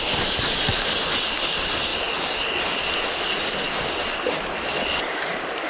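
Shallow stream water running over stones, a steady hiss that drops away about five seconds in.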